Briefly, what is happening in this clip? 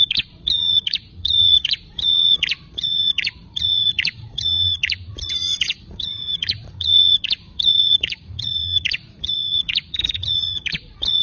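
A caged prenjak singing.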